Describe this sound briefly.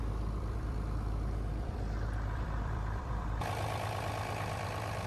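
An old Allis-Chalmers combine harvester's diesel engine running steadily.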